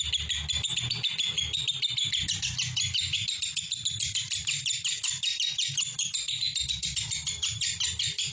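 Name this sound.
lovebird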